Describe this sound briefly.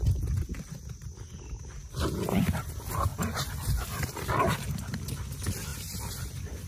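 Dogs play-fighting.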